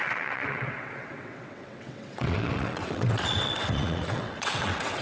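A table tennis rally: a celluloid ball clicking off the paddles and the table, a string of sharp knocks about half a second apart that begins about halfway through, in a large hall.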